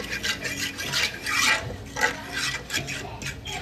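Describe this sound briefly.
A metal utensil stirring and scraping a bubbling roux of flour and hamburger grease around a skillet, in quick, irregular strokes.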